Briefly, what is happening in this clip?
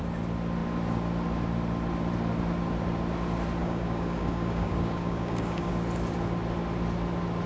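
Inside a JR 205-series electric commuter car standing at a station.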